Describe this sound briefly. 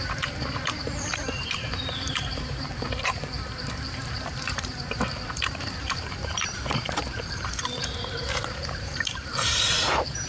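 Steady high-pitched drone of jungle insects.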